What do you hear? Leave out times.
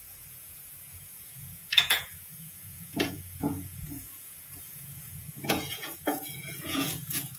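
Metal spoon and spatula clinking and scraping on a tawa in scattered sharp strokes.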